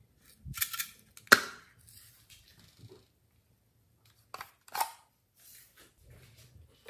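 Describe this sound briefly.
Irregular clicks, taps and short rustles of small plastic and silicone containers being handled and opened, with glitter and sequins tipped into a glass dish of slime.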